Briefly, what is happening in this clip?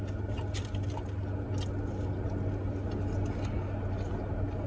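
A person chewing fries with the mouth close to the microphone: small wet clicks and crunches scattered through, over a steady low hum.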